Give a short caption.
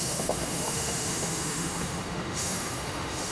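Passenger train's steel wheels squealing high-pitched on the rails as the Amfleet coaches roll away, over a steady low rumble.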